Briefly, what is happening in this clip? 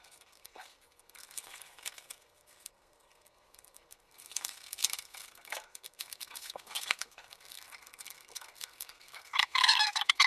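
Backing liner being peeled off adhesive anti-slip traction tape and the tape laid onto steel checker plate: irregular crackling and crinkling in bursts.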